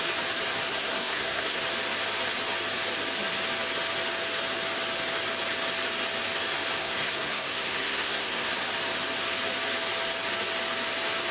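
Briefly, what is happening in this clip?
Vacuum cleaner running steadily: a loud, unchanging rush of noise with a faint steady whine held through it.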